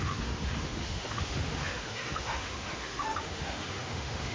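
A flock of Dominant 109 F1 chickens giving many short, scattered clucks and chirps as they crowd around feed being poured out of a bucket, over a steady low rumbling noise.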